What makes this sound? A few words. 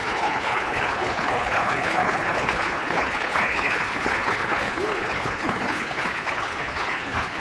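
applause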